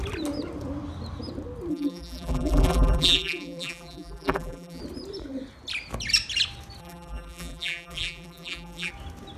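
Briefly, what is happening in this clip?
A flock of budgerigars chirping and chattering in quick, busy high calls, with a low cooing underneath and now and then a louder flutter.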